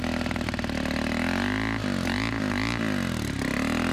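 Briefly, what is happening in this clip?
Hero Xpulse 200's single-cylinder engine running and being revved again and again, its pitch rising and falling several times. It has just been brought back to running after water got into the engine, and is on used engine oil.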